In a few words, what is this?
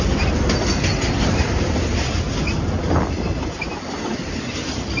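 freight train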